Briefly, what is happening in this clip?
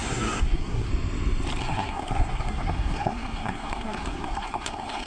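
Olive oil and clarified butter frying in a small Jetboil pot on a gas canister stove.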